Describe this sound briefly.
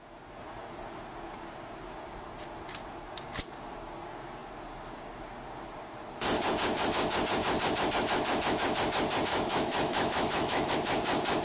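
Rifle firing fully automatic in an indoor range.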